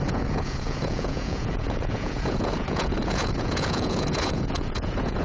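Wind buffeting the microphone on a moving Honda ST1300 motorcycle, over a steady low rumble of engine and road noise.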